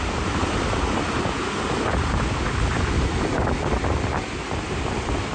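Surf washing on a sandy beach, with wind rumbling on the microphone and a few brief crackles in the middle.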